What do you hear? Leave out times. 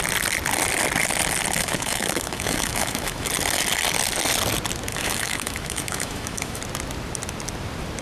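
Clear plastic snack wrapper crinkling and rustling as it is pulled open by hand around a pastry.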